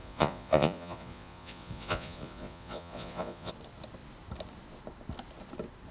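Small screwdriver turning out tiny screws inside an opened hard drive: light, irregular clicks and ticks of the metal bit on the screws and the drive's metal chassis.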